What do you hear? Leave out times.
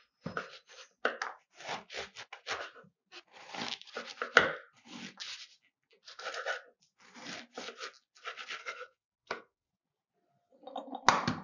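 Knife sawing through a crusty, stale baguette on a wooden cutting board, the crust crunching with each stroke in a long run of short bursts. Later, two eggs are cracked on the rim of a bowl, each giving a sharp crack.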